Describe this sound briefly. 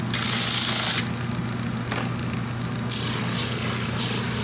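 A cobbler's finishing machine with sanding belts running loud, with repeated hissing stretches of sanding as work is pressed against the belts.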